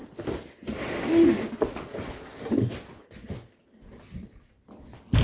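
A Lasko 3733 box fan being pulled out of its cardboard carton, with scattered scraping and rustling of the cardboard, then one heavy thump as the fan is set down on the floor near the end.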